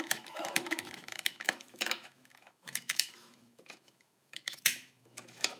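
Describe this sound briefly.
Irregular plastic clicks, taps and rubbing from handling and reassembling a Garrett Ace 250 metal detector's plastic control housing and fitting AA batteries into its battery compartment.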